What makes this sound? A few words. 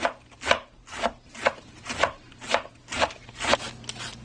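kitchen knife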